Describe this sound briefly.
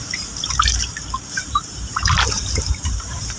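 Water splashing and dripping as a person wades into the shallow edge of a river.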